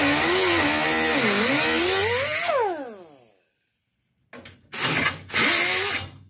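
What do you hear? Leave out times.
Grinder with a thin cut-off disc slicing through two layers of sheet metal at once, the new cab-corner patch and the truck's old cab metal, to finish the joining cut.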